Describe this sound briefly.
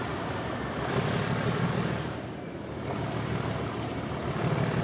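Class 37 diesel locomotive's English Electric V12 engine working hard under power ("thrash"), heard from the train it is hauling.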